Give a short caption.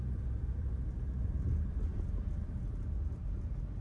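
A car being driven.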